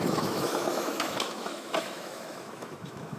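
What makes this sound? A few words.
skateboard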